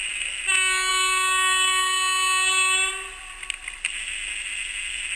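Freight locomotive horn sounding one long steady blast of about two and a half seconds, starting under a second in, over the steady noise of the approaching trains.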